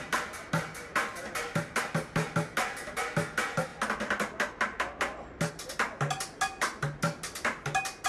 6th Ave and 35th Street
Pots and Pans Drummer on the corner of 6th and 35th. Bought him new sticks to play with, so talented.